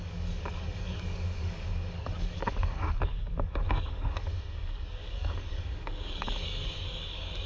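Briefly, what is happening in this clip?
Wind buffeting an action camera's microphone in paraglider flight: a steady low rumble.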